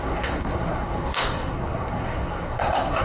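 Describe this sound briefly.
Scattered light clicks and knocks of handling while a person moves about and plugs in a desktop 3D printer's power cable, over a low steady background hum.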